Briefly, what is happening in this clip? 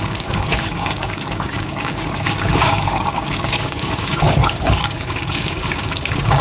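Pans boiling on the stove, a steady bubbling hiss, with a few sharp clinks of cookware.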